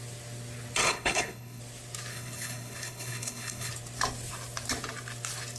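A sharp clink of kitchenware about half a second in, then a wooden spatula stirring anchovies and sliced almonds in a frying pan, with a few light knocks against the pan, over a steady low hum.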